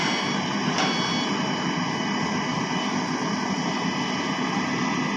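SANY SR155C rotary piling rig's diesel engine running steadily, with a thin, steady high whine over it.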